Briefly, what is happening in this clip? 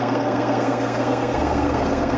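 VEVOR benchtop wood lathe running steadily with a constant motor whine, spinning the workpiece.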